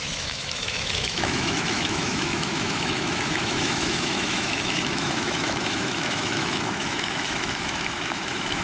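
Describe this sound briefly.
Fish fingers and eggs frying in a pan over a wood-gas twig stove burning full bore: a steady sizzle over a low, rushing fire noise.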